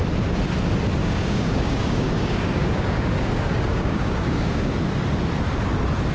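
Loud, steady rush of wind over a helmet-mounted action camera's microphone during wingsuit flight. Near the end the high hiss cuts off suddenly as the jumper slows, the sign of the parachute being deployed.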